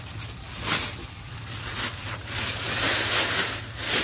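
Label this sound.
plastic bag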